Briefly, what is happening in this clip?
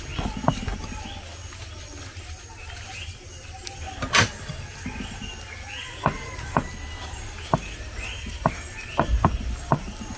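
Spoon stirring flour into mashed plantain in a glass bowl, knocking and scraping against the glass in irregular sharp clicks, with duller thumps of the dough being worked.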